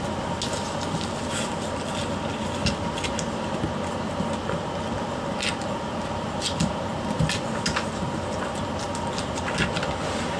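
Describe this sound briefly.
Kittens play-fighting.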